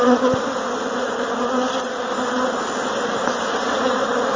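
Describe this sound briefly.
Many honey bees from a colony nesting in a house's eave, buzzing in a dense, steady hum.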